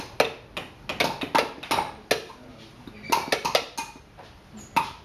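Wooden mallets tapping carving chisels into blocks of wood: several carvers at once make irregular sharp knocks, a few a second.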